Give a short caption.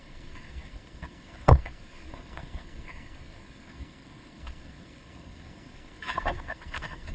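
Scattered small clicks, rustles and knocks of hands working among wiring and parts in a car's engine bay.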